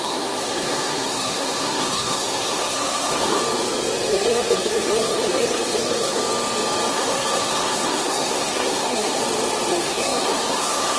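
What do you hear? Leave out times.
Fluid-bed coffee roaster's blower motor, salvaged from a dog-grooming hair dryer, spinning up.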